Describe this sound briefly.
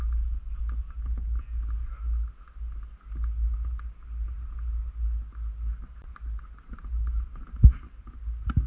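Uneven low rumble of wind buffeting the microphone on a moving fixed-grip chairlift, over a faint steady hiss. Scattered clicks and knocks come through.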